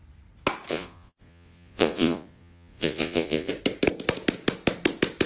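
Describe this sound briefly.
Hands knocking on a boxed phone and a paper mat: two separate knocks.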